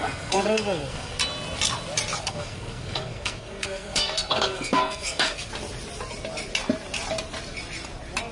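Mutton pieces sizzling in an iron karahi wok while a metal spatula stirs and scrapes them, with many sharp clanks of metal on the wok, some ringing briefly.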